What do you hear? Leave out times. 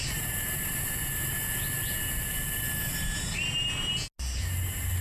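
Steady chorus of insects from the forest, several high, even tones held together.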